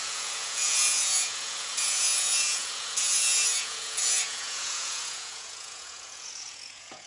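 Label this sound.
angle grinder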